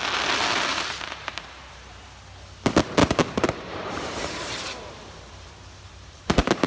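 Fireworks bursting: a crackling hiss of sparks at first, then a rapid volley of sharp bangs about two and a half seconds in followed by more hiss, and another volley of bangs near the end.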